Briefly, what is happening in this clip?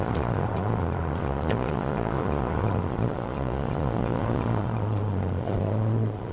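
Nissan March NISMO S's 1.5-litre four-cylinder engine heard from inside the cabin, pulling under acceleration with its note slowly climbing.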